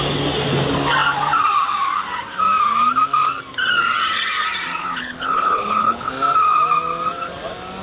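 Car tyres squealing in several long, wavering stretches as the car is driven hard through tight manoeuvres, while its engine revs up and down beneath.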